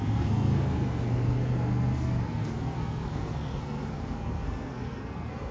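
A motor vehicle's engine running close by: a low, steady hum that comes up near the start, is loudest for about two seconds, then fades away.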